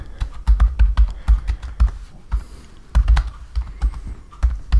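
Typing on a computer keyboard: a quick, irregular run of key clicks as a line of text is typed.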